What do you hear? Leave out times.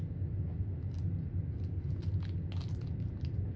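Hunter Original ceiling fan's motor humming steadily as it turns slowly on a low step of a speed test control, its stiff bearings only just letting it start.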